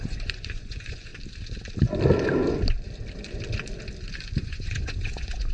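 Underwater sound picked up by a submerged camera: a low, muffled rumble of water with many scattered faint clicks and crackles, and a brief louder swell of noise about two seconds in.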